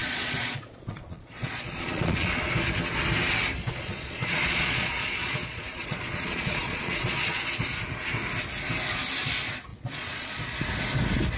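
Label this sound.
steam boiler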